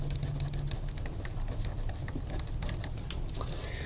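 Pen writing on graph paper: quick, irregular ticks and scratches of the tip as the words are written.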